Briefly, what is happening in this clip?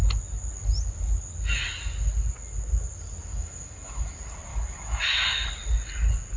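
Forest ambience: a steady high-pitched insect drone over a fluctuating low rumble.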